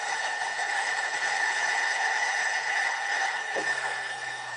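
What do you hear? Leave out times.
Spindle motor running at high speed on a variable-frequency drive: a steady rushing hiss with several whine tones.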